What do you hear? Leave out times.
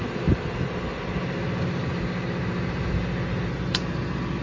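Steady low hum of the boat's engine running at idle.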